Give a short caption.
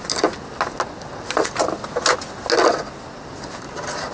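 Scattered taps, knocks and clicks of a wooden plank, a tape measure and marking tools being set down and handled on a wooden workbench.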